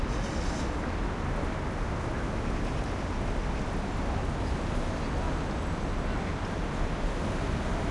Big City Noise 15072021
This is a real reording sound file from the big city. Please write in the comments where you used this sound. Thanks!
sound, street, soundscape, traffic, big, city, ambience, autos, ambient, noise